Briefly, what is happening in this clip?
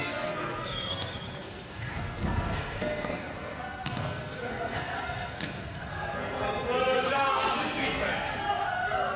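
Futsal ball being kicked and bouncing on a hard indoor court.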